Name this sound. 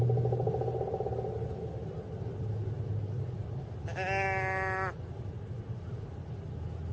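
deer call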